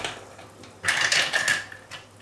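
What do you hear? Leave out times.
Cockles dropped by the handful into a stainless-steel pot of hot water: the shells clink against each other and the pot, with splashes, in repeated bursts.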